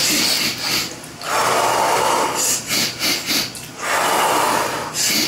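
A group breathing together in a set rhythm: three quick sniffs in through the nose, then one long exhale out through the mouth. The sniffs come three times and the long exhales twice.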